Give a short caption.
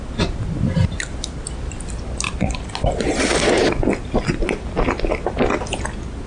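Close-miked mouth sounds of a person eating cake.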